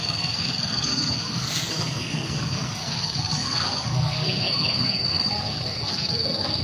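Insect shrilling steadily at one high pitch, with a break of about a second and a half near the start, over a faint low rumble.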